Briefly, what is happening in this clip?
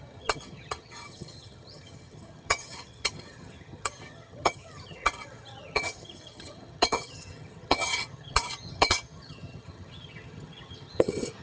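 Metal spatula clinking and scraping against a steel kadai as dry-roasted whole coriander, cumin and fennel seeds are tipped out into a clay bowl: a string of irregular sharp clinks, some ringing briefly.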